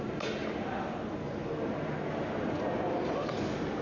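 Steady background hum of a subway station's interior, with one sharp click about half a second in and a fainter tick near the end.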